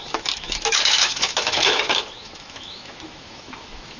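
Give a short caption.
Thin bamboo strips rustling, scraping and clicking against one another as they are woven by hand into a hat.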